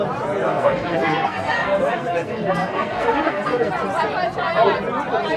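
Several people talking at once in French, overlapping chatter with no single voice standing out.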